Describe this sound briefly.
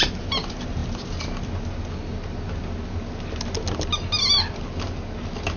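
Toy-breed puppies yipping while they play-wrestle.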